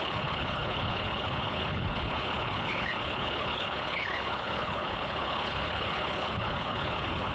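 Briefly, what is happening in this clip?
Industrial site ambience of distant heavy machinery running steadily, with a vehicle's reversing beeper sounding in short repeated beeps for stretches.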